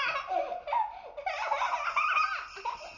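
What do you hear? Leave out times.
Young child laughing and giggling in a string of rising and falling peals.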